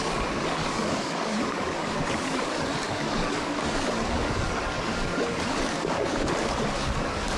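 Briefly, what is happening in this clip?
Steady rush of flowing river water, with wind buffeting the microphone.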